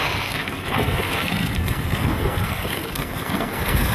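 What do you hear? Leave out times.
A paddle dipping and splashing in open water in uneven strokes, with wind rumbling on the microphone.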